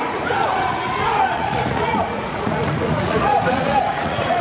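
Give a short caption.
Youth basketball game in a gym: a ball dribbling on the hardwood under steady background chatter and calls from players and spectators. A referee's whistle blows briefly a few times.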